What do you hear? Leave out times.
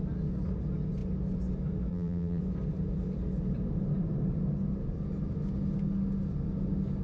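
Inside the cabin of an Airbus A320 taxiing onto the runway: a steady low engine drone with rumble from the wheels.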